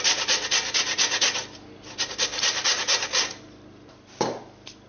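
A lemon being grated on a metal box grater: quick, even rasping strokes in two runs with a short pause between, then one brief knock near the end.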